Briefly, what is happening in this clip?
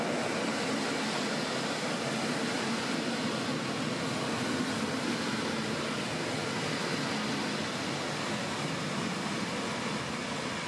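Two coupled EN57AL electric multiple units running into the station alongside the platform.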